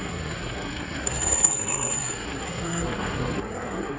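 Street traffic noise, a steady rumble of vehicles, with a thin high squeal starting about a second in and lasting nearly two seconds. The sound changes abruptly near the end.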